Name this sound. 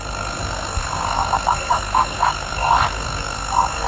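frog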